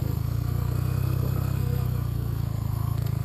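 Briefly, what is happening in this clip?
Yamaha TDM 850 parallel-twin motorcycle engine running under way on a gravel track.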